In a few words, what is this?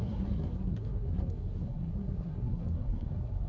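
car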